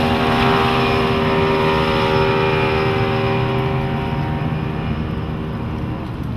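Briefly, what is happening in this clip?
Johnson 150 HP Ocean Runner V6 two-stroke outboard running at speed, a steady multi-tone drone up close.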